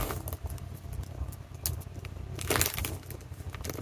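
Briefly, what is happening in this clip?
Plastic packaging crinkling and rustling as it is handled.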